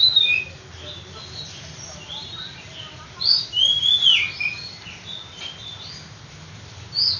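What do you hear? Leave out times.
Oriental magpie-robin singing.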